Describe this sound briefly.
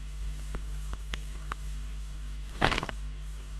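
Chalkboard duster wiping a blackboard: faint scuffs and light taps over a steady low hum.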